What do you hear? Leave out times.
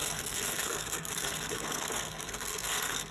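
Clear plastic packaging bag crinkling continuously as hands pull it off a plastic diffuser.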